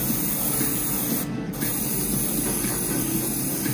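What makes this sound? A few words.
airbrush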